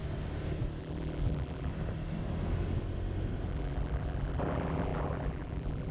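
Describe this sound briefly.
Motor scooter being ridden through town: a steady low engine drone under heavy wind buffeting on the microphone, with several louder surges of rushing noise.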